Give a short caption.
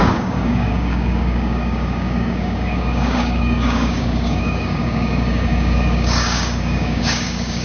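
Rollback truck's engine running steadily, with several sharp hisses of air brakes.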